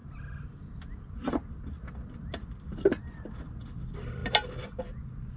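Camp coffee gear being handled on a tailgate table: several scattered knocks and metallic clinks, the loudest and most ringing about four seconds in.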